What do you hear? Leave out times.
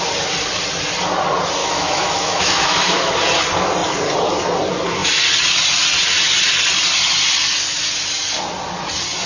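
Numatic Henry cylinder vacuum cleaner running, with a steady motor hum under a loud suction hiss. The hiss swells and fades as the nozzle is pressed to and lifted from the surface.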